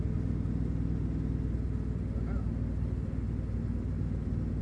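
Car engine running steadily under way, with road rumble, heard from inside the car while driving.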